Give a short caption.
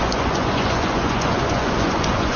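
Gentle rain falling steadily, an even hiss with scattered sharp ticks of single drops striking a surface.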